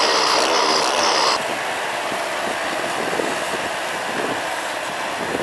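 John Deere tractor's diesel engine running steadily under load, loud and close, then cut off suddenly about one and a half seconds in and replaced by a quieter rumble from a John Deere tractor pulling a plough through the field.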